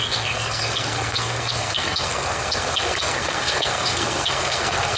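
Bicycle tyres running through shallow floodwater, a faint hiss of spray that grows as the bike comes closer, with short high chirps about twice a second from a small animal in the woods.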